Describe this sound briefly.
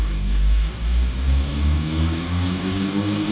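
Motor vehicle engine revving, its pitch climbing and dropping a few times.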